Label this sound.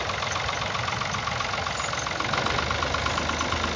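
backhoe engine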